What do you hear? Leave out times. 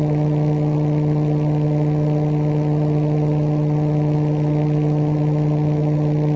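Steady electrical hum: a low tone with a few higher overtones, unchanging in pitch and level.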